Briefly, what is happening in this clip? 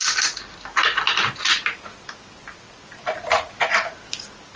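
Small metal parts and wiring handled on a workbench: irregular clicks, taps and light rattles in clusters.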